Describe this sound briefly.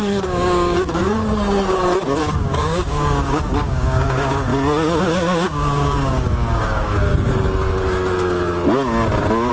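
Yamaha YZ125 two-stroke dirt bike engine ridden hard, its pitch climbing steeply through each gear and dropping off on shifts and throttle chops, over and over. Wind rushes on the bike-mounted microphone.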